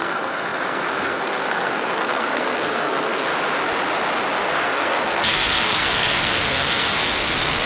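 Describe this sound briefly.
Loud, steady wind rush mixed with engine and propeller noise, picked up by a camera mounted outside a Pitts aerobatic biplane.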